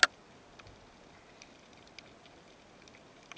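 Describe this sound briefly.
Underwater sound.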